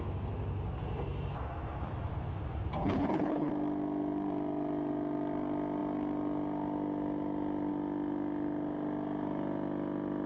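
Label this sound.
block machine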